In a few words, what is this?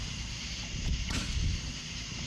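firework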